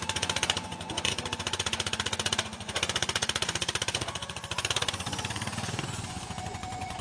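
ATV engine running at low throttle, its exhaust pulsing rapidly and evenly, as the quad is driven off a pickup bed down a loading ramp.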